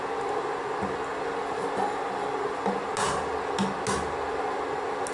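Pumpkin pieces cooking in a shallow layer of water in a frying pan, a steady low simmer, with three short sharp taps a little past halfway.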